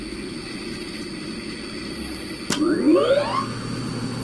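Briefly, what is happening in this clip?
Simulated electric motor of the mixing process starting.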